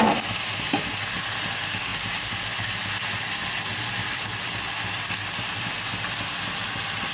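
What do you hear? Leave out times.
Chicken, onions and whole spices frying in a pan with a steady sizzle, stirred and scraped with a wooden spatula.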